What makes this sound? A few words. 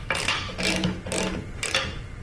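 ratchet wrench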